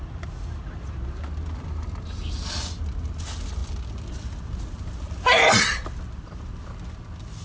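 Steady low rumble of a car driving, heard from inside the cabin. About five and a half seconds in there is one short, loud sharp sound.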